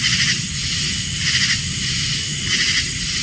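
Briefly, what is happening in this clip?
Night-time insect chorus.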